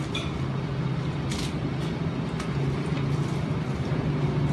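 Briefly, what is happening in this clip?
Water splashing and dripping on a tiled floor while a wet dog is scrubbed and rinsed from a bucket.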